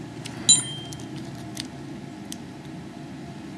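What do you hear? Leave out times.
Metal X6V euro-profile cylinder lock being turned and handled by hand, giving small metallic clicks.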